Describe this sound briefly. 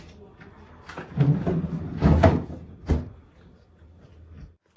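Kitchen handling sounds.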